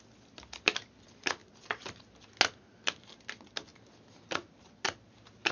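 Panini Prizm basketball cards flicked one by one off a hand-held stack, each slide giving a short, crisp snap, about a dozen at an uneven pace.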